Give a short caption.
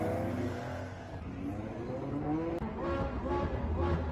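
Car engines revving and accelerating in several short takes that cut in suddenly.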